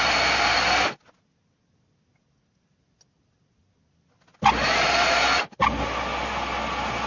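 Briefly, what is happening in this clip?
Metal lathe running, its spindle turning an aluminium piston while a ground high-speed-steel tool plunges in to cut the O-ring grooves. The sound comes in four stretches that start and stop abruptly, with near silence between.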